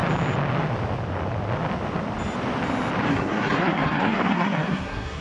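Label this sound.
variometer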